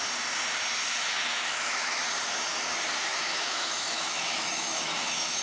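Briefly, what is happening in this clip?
Jet aircraft engines in three stretches. First the distant roar of an airliner taking off.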